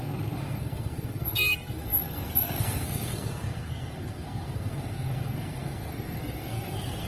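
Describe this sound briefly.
Busy street traffic: a steady rumble of motor vehicles running past.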